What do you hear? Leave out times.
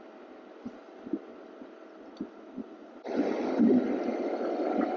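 Muffled wind and riding noise on a motorcycle rider's wireless clip-on mic, with scattered dull thumps of wind buffeting.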